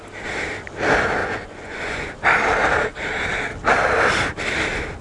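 A man breathing heavily and rhythmically while pedaling an e-bike uphill with little or no motor help: loud breaths out alternate with softer breaths in, about one full breath every second and a half.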